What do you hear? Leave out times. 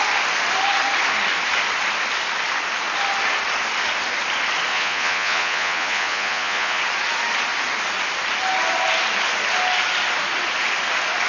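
Concert audience applauding steadily.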